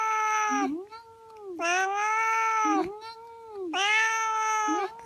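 A domestic cat giving long, drawn-out meows: three loud calls of about a second each, held at a steady pitch, with quieter, shorter calls between them.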